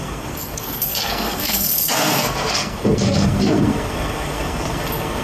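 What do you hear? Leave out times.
Two loud bursts of air hissing, like heavy-vehicle air brakes venting.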